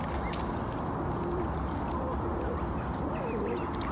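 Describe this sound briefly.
Mallard hen and ducklings calling: a few soft quacks and scattered short, high peeps over steady background noise.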